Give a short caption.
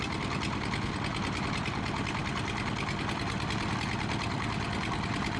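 Kubota ZT120 single-cylinder diesel engine of a two-wheel walking tractor running steadily under load, pulling a loaded cart, with a rapid knocking beat.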